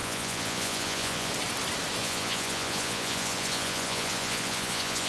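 Heavy downpour: a steady hiss of rain falling on trees, with scattered faint ticks of single drops.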